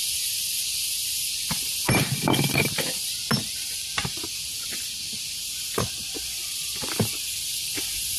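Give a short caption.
Scattered sharp knocks of a hammer striking stone.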